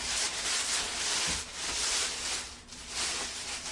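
Tissue paper rustling and crinkling as hands pull it out of a cardboard shoebox. It goes on in bursts, with short lulls about a second in and again about two and a half seconds in.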